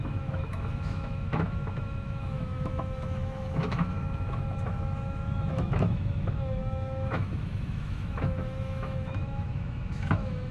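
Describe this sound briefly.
JCB 3DX backhoe loader's diesel engine running under working load, with a steady whine whose pitch dips briefly again and again as the hydraulics take load.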